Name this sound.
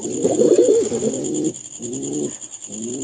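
pigeon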